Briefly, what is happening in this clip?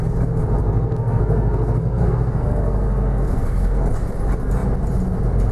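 Inside a New Routemaster diesel-electric hybrid double-decker bus under way: a steady low drone from the engine and drivetrain, mixed with road rumble.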